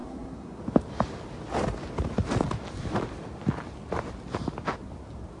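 Footsteps in snow, irregular, a couple of steps a second, starting about half a second in and stopping shortly before the end.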